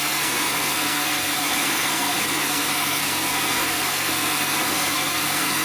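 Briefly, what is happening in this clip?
Bandsaw sawmill running steadily, a constant machine hum with a hiss above it and no change in pace.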